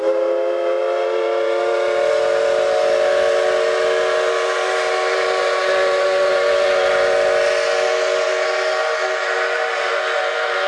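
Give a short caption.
Steam locomotive C56 160 hissing steam.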